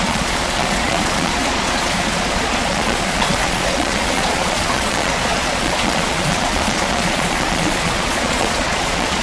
Soundscapes > Nature
Sound of the river flowing and waterfall at the beck in Keighley, West Yorkshire